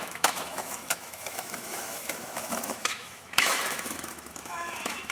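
Skateboard wheels rolling on concrete, broken by several sharp clacks of the board's tail and wheels striking the ground; the loudest clack comes a little before three and a half seconds in.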